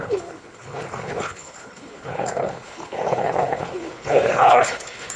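Siberian husky vocalizing in play: a run of about five short growly calls, each under a second long, with the loudest near the end.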